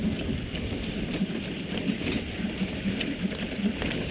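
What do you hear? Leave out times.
Dog sled runners sliding over a packed snow trail, a steady rough scraping rumble picked up by a sled-mounted action camera.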